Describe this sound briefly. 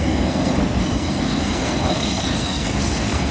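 Autorack freight cars rolling past on a curve: a steady rumble of steel wheels on rail, with thin, high wheel squeal coming and going as the wheel flanges grind against the curved rail.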